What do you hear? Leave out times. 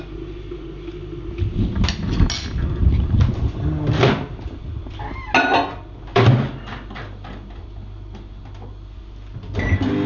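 Microwave oven running with a steady hum, under scattered knocks and clinks.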